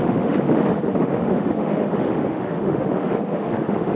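Wind blowing across the microphone, a steady noise without any distinct engine tone.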